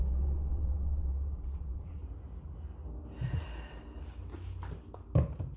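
A paper towel rustling and brushing over pothos leaves as they are wiped clean, over a low rumble at first. A short breath comes about halfway through, and a single sharp thump near the end.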